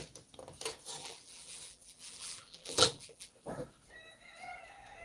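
Scattered light clicks and taps of drafting tools on the drawing board, the loudest about two and a half seconds in. Near the end a faint, drawn-out pitched sound comes in.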